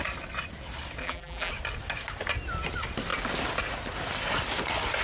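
Irregular light clicks and knocks of people handling containers, with one short chirp about two and a half seconds in.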